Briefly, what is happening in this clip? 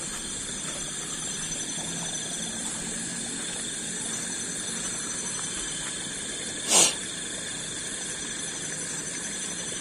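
Night insect chorus: a steady high-pitched drone of several overlapping tones, as from crickets.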